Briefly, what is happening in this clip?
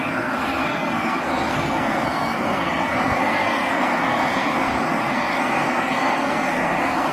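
Handheld gas torch running with a steady roar as its flame heats a ceramic melting dish to melt borax flux into a glaze.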